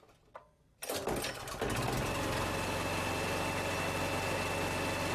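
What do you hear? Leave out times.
An engine starting: a couple of clicks.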